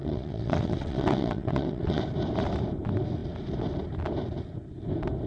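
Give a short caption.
Wind buffeting the microphone in a dense, uneven rumble, with choppy sea water splashing in brief irregular bursts.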